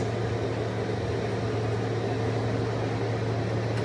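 Engine of a miniature park train running with a steady hum as the train rolls along, heard from an open passenger car.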